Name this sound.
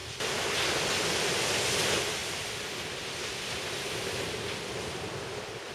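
ocean waves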